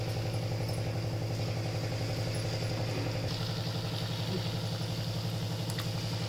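Bonda batter frying in a kadai of hot oil with a steady sizzle. Under it is a louder, steady, low machine hum with a rapid even pulse, like a small engine idling.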